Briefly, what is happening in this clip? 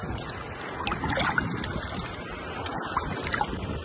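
Steady outdoor ambience of rushing wind and water noise.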